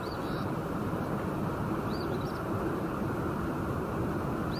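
A small songbird calling: a short high chirp phrase repeated three times, roughly every two seconds, over steady low outdoor background noise.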